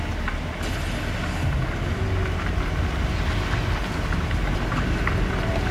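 A vehicle on the move: steady engine and road rumble.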